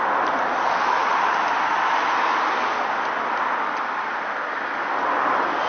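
Steady rushing outdoor background noise, swelling and easing slowly, with no distinct events.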